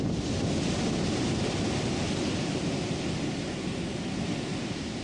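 Wind buffeting the microphone in a low, uneven rumble, over a steady rush of ocean surf; the wind eases slightly toward the end.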